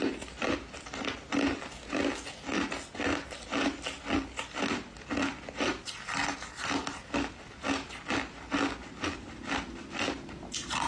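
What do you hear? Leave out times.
Ice being crunched and chewed between the teeth close to the microphone.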